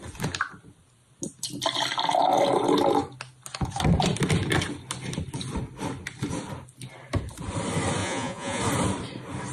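Juice poured from a plastic jug into a glass, with clicks from the screw cap being handled. There is a sharp knock about four seconds in, as of the jug or glass set down on the table.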